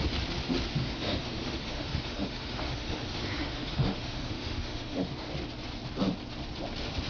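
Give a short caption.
Piglets grunting, many short low grunts scattered throughout, over a constant rustle and patter of their trotters scuffling through wood-shaving bedding.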